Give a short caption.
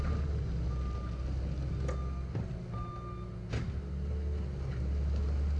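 Cat 279D compact track loader's diesel engine running hard.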